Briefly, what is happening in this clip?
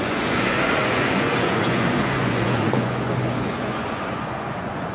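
Noise of a passing road vehicle.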